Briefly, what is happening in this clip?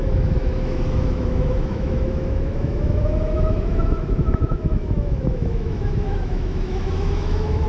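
BMW C-Evolution electric scooter riding in traffic.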